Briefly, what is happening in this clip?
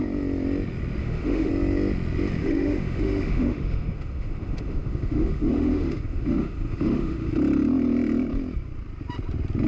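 Dirt bike engine at full effort, its pitch climbing and dropping over and over as the rider works the throttle and shifts gears, with frequent knocks and rattles from the bike over the rough ground.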